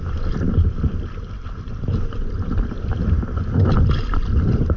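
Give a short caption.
Stand-up paddleboard under way: paddle strokes splashing and water washing along the board, over a steady low rumble of wind on the microphone.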